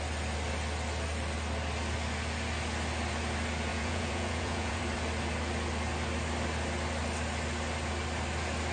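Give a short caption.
A band sawmill running steadily with a constant low drone from its drive. A hiss above the drone gets louder and softer a few times.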